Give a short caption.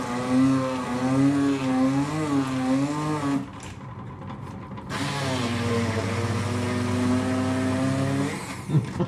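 Electric stick blender running in a bowl of wild-garlic pesto (cashews, sunflower seeds, olive oil). Its motor hum wavers in pitch under the load of the thick mixture.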